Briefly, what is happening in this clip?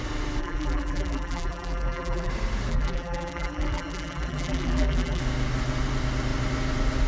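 The Jiotto Caspita's F1-derived Judd V10 engine, fitted with a muffler, running at speed on the road.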